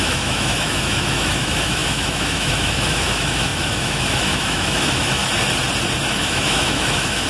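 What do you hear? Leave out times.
Heavy rain on a truck's cab and windshield, with the truck's engine droning steadily underneath and its tyres running on the flooded highway: an even, unbroken rush of noise.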